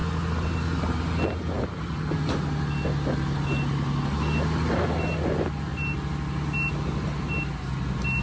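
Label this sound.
earthmoving machine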